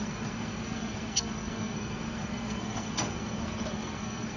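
Steady mechanical drone with a constant low hum, with one short knock about three seconds in during work on a truck's rear dual wheel.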